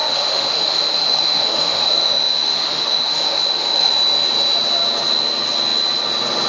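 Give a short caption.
Monolayer blown film extrusion line running: a steady industrial drone with a constant high-pitched whine.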